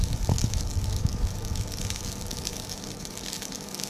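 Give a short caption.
Oil and burnt residue sizzling and crackling in a hot black steel pan on an electric hob: a steady hiss dotted with small pops.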